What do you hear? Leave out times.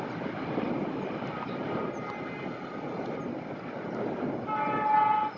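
Diesel locomotive hauling a double-decker passenger train.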